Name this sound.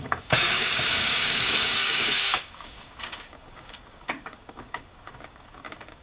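power drill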